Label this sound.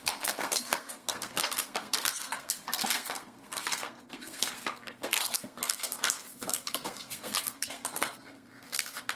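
dog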